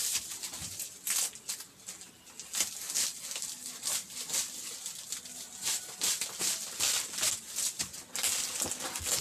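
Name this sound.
bubble wrap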